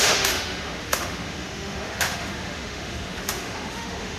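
Badminton rackets striking a shuttlecock in a rally: four sharp cracks at irregular intervals of about a second, over a steady low hum.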